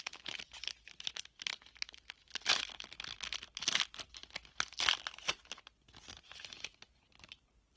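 Foil wrapper of a Panini Rookies and Stars football card pack crinkling and tearing as it is opened by hand: a run of sharp crackles, loudest about three, four and five seconds in.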